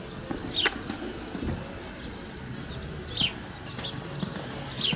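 Soft hoofbeats of a cantering horse on arena sand, with a bird's short falling chirp heard three times.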